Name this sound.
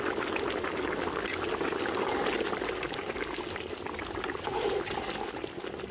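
boiling curry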